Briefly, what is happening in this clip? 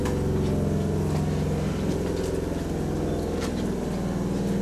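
Under-floor auxiliary machinery of a standing Hankyu 2300 series electric train running with a steady mechanical hum, with a few faint clicks on top.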